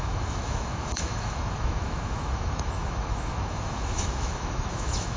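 A golf iron striking the ball on a short chip shot near the green: one sharp click about a second in. A low steady rumble runs underneath.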